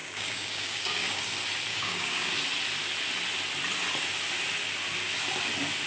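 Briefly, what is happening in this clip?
Chopped wild taro (kochu) stalks sizzling as they fry in oil in a kadhai while being stirred with a spatula.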